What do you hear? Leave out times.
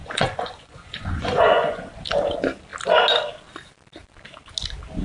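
Slate pencils being bitten and chewed close to the microphone: sharp, brittle crunches at irregular intervals, with stretches of grinding chews between bites.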